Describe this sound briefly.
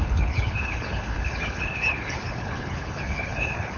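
Outdoor ambience.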